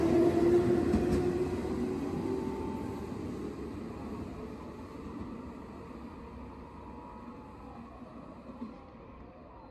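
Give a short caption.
A 10-car JR Central electric train (313 series 1500 subseries coupled with 211 series 5000 subseries) pulls away from the platform.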